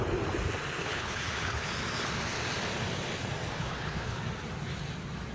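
Contra-rotating propellers of a radio-controlled model plane in flight, a broad rushing sound that swells about two seconds in and then slowly fades. Wind rumbles on the microphone underneath.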